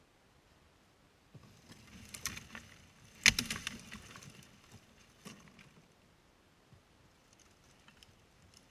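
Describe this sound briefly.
Dead tree branches cracking and snapping as they are broken and pulled free for firewood, with twigs crackling around them.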